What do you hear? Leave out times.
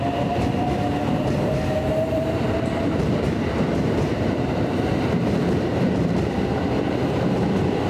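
Series 683 limited-express electric train pulling away, a steady rumble of wheels on rail with a motor whine that rises in pitch as it gathers speed.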